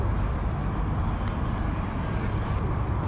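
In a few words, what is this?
ambient noise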